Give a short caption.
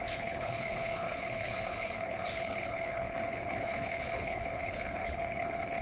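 Bench grinder running with a steady whine while steel hammer heads are ground against its abrasive wheel, the grinding hiss coming and going as each head is pressed on and eased off.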